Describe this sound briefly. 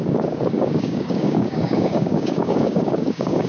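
Pool water splashing and sloshing as a small child in armbands paddles, with wind buffeting the microphone. A voice calls out briefly a couple of times.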